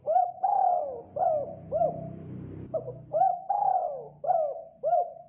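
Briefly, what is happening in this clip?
Spotted dove (tekukur) cooing.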